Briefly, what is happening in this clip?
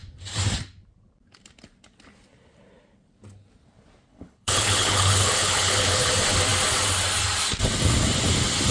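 DeWalt cordless drill spinning a hole saw through plywood.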